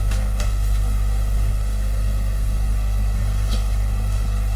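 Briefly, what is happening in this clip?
Steady low electrical mains hum with a faint hiss, and a few faint scratches of a colouring pen on paper.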